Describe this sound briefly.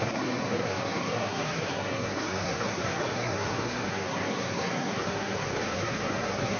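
A 3-ton rotary aluminium melting furnace firing: its burner and air blower run with a steady rushing noise.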